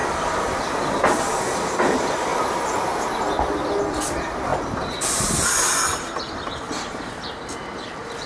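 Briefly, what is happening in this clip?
R68 subway train rolling into a station and braking to a stop: wheels squealing.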